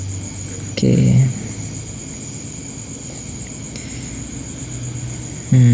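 A steady, high-pitched insect trill, such as crickets, running under the room sound; a man says a short word about a second in and starts talking again near the end.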